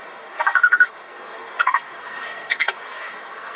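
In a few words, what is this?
monkey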